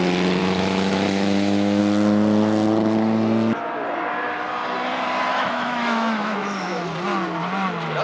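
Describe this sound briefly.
Rally car engines at full throttle on a tarmac special stage.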